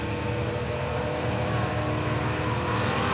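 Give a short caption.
Gasser drag car's engine revving hard at the starting line during a burnout, with the tyres spinning.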